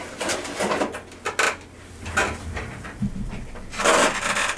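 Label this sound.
handling noise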